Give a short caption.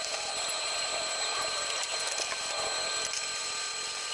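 Metalworking power tools on steel plate.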